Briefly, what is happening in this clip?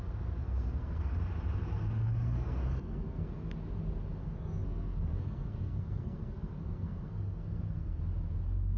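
Engine of a DINA CATOSA Sansón city bus running, its low note rising and falling.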